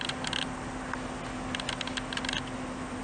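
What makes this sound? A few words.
train wheels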